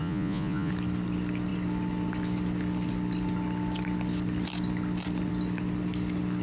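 Domestic cat licking a squeeze-tube lickable treat: faint wet tongue clicks, with three sharper smacks about halfway through, over a faint steady hum.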